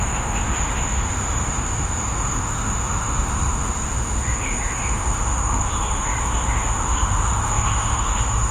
Soundscapes > Urban
AMBSubn-Summer Dawn in the Trailer Park, birds, crickets, nearby highway traffic, 530AM QCF Fairhope Alabama Zoom F3 with LCT 440 Pure
Dawn in the trailer park, Fairhope, Alabama. Birdsong, crickets, passing traffic on Highway 98. Summer morning. 5:30AM
crickets, dawn, birds, morning, birdsong, summer, field-recording, traffic, highway